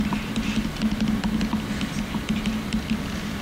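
Light, irregular taps of a stylus on a tablet screen as electron dots are drawn, over a steady low hum.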